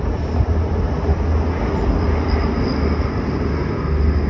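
Grand Central diesel passenger train running over the level crossing: a steady rumble with a faint high whine through the middle of the pass, and wind on the microphone.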